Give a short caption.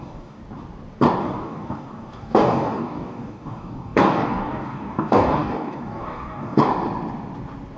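Tennis rally.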